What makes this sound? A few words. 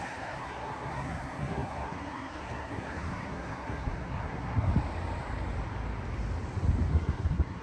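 car tailgate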